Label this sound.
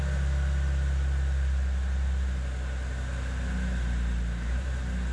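vehicle engine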